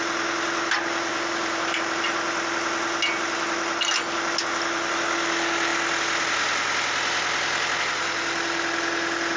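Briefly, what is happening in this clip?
Engine of a Buckeye 22W cable-tool drill rig running steadily at idle.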